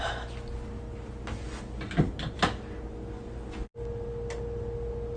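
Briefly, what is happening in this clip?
A faint, steady single-tone electrical hum.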